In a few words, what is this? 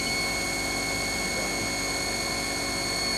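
CNC lathe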